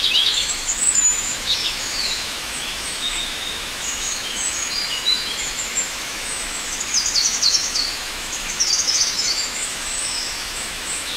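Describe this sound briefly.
Birds chirping and trilling, many short high calls overlapping at irregular moments, over a soft steady hiss.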